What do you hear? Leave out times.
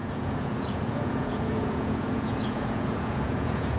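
Outdoor city ambience fading in: a steady hum of distant traffic with a few faint, short bird chirps.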